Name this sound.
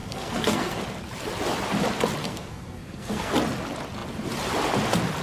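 waves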